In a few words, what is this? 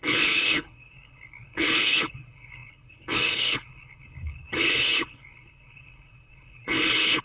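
barn owlet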